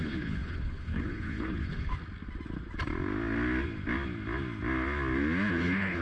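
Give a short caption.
Racing motorcycle engine revving hard and easing off over and over.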